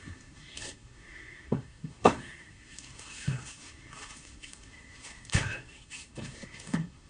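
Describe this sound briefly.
Clear plastic film crinkling and rustling as it is unwrapped from an eyepiece. Scattered sharp clicks and knocks come from a hard plastic screw-top case being handled and set down.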